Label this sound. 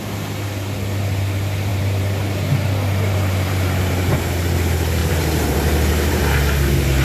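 bus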